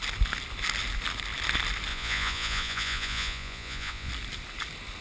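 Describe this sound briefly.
Water heard from an action camera in a waterfall's plunge pool.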